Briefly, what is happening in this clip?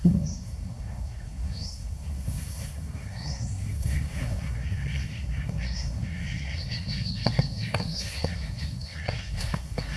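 Small birds chirping repeatedly, with a couple of quick trills, over a steady low rumble.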